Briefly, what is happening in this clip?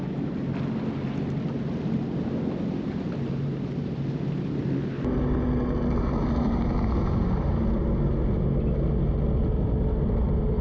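Sea-Doo GTX jet ski engines running, with water and wind noise on the microphone.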